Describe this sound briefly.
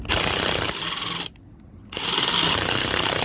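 Parkside PASSP 20 Li A1 cordless impact wrench hammering on a rusted wheel nut in two bursts.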